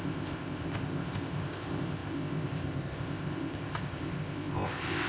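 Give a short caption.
Steady low hum of a Schindler 7000 high-rise elevator car, with a few faint clicks.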